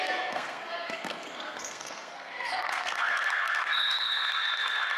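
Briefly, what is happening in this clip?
Basketball game in a large gym hall: the ball bouncing on the hardwood floor, sneakers squeaking, and players and spectators calling out, echoing in the hall.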